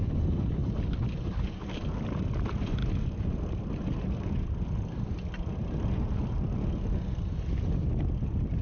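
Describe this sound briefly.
Mountain bike descending a rough trail: wind buffeting the microphone and tyres rumbling over the ground, with frequent clicks and knocks from the bike rattling over bumps.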